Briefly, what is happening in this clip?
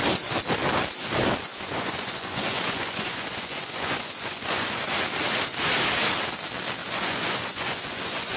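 Hypertherm MAXPRO200 plasma torch cutting steel plate.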